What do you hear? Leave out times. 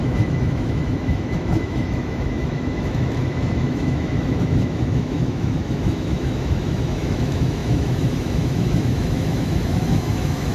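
ÖBB passenger train of grey-and-red coaches rolling past on a nearby track: a loud, steady low rumble of wheels on rail.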